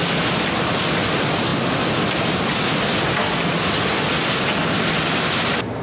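Loud steady rushing noise of waste-processing plant machinery running in a large industrial hall. Near the end it drops abruptly to a quieter steady noise.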